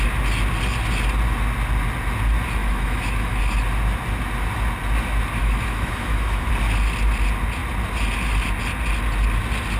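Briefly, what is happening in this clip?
Steady road and wind noise from a vehicle driving along a paved highway at speed, with a constant low rumble.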